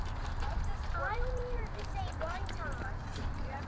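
Distant, indistinct voices of players and spectators around a youth baseball field, over a steady low rumble.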